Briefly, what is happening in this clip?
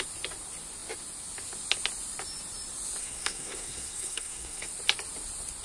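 Insects shrilling steadily at a high pitch.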